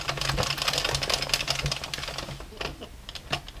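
Addi Professional 22-needle knitting machine being hand-cranked: a fast run of light plastic clicking as the needles ride round through the cam. The clicking is densest in the first two and a half seconds, then thins out.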